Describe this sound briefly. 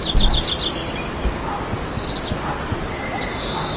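Male Oriental Greenfinch singing.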